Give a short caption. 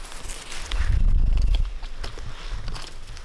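Footsteps of two people walking through forest undergrowth and leaf litter, with brush rustling against clothing and gear. Two heavy low thumps come later on.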